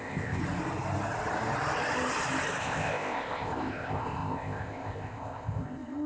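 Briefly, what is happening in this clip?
City street traffic: cars and motorcycles passing.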